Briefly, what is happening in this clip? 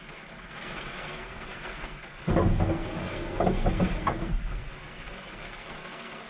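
Rain pattering steadily on the glass and roof of an excavator cab.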